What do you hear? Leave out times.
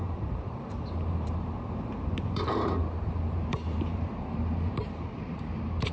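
Basketball bouncing on an outdoor court, dribbled in runs of single bounces.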